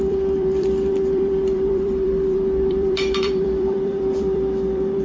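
A steady hum on one constant pitch, with a single light click about two and a half seconds in.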